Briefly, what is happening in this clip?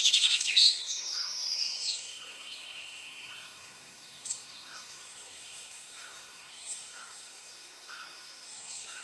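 Birds calling and chirping.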